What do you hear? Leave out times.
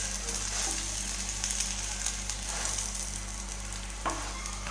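A puran poli sizzling gently in ghee on a hot tawa. A wooden spatula scrapes and presses the flatbread against the griddle a few times.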